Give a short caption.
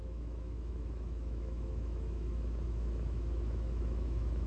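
Steady low rumble inside a parked car's cabin with a faint hum above it, growing gradually louder.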